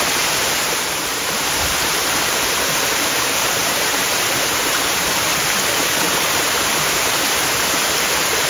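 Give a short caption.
Steady rush of water pouring down a waterfall.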